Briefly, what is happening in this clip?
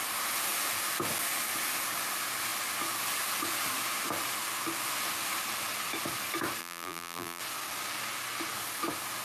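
Chopped tomatoes and onions sizzling in a stainless steel frying pan while a spatula stirs them: a steady hiss broken by scattered sharp clicks of the spatula against the pan.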